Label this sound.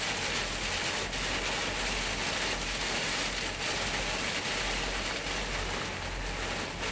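rain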